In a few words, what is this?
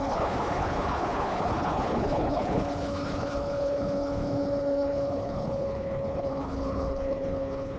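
motorcycle exhaust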